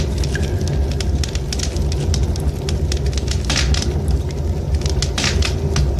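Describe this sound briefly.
Open torch flame burning, with irregular sharp crackles over a steady low rumble.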